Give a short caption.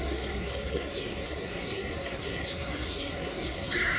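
Outdoor trackside ambience of wild birds singing and calling, many short high chirps throughout.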